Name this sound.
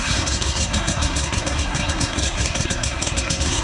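mower engine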